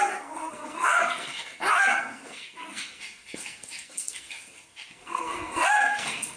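Small dog barking: three sharp barks about a second apart, a quieter spell, then two more barks near the end, barking at a broom it is afraid of.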